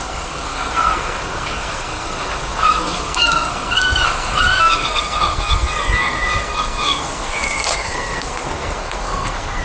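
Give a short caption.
Birds calling.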